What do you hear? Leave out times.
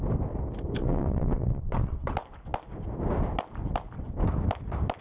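Handgun fired in rapid pairs and short strings, about twenty sharp shots in all, as a competitor works through a stage of targets. A steady low rumble runs underneath.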